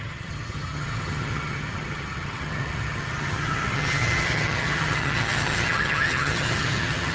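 Street traffic: motorcycle and minibus engines running and passing, growing louder about halfway through. A few short high-pitched sounds come about five and a half seconds in.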